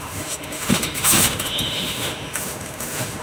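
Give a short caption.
Hands rubbing and mixing raw Gobindobhog rice grains, wet with ghee and spice paste, in a stainless steel plate: faint gritty rustling.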